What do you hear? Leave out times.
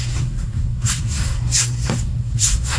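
Baseball trading cards being thumbed through by hand.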